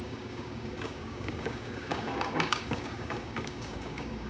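Plastic toy gel blaster parts and clear plastic packaging being handled in a cardboard box: scattered light clicks, taps and crinkles, busiest about halfway through, over a steady low hum.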